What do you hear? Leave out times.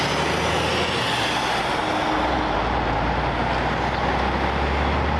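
Heavy trucks and cars passing on the road: steady traffic and tyre noise under the deep drone of diesel truck engines.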